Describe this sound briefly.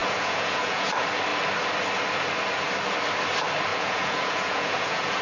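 Chicken-and-leek yakitori skewers sizzling and crackling on a grill.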